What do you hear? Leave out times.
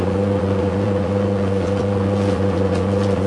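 Pillar drill motor running steadily as a makeshift lathe drive, spinning a wooden dowel.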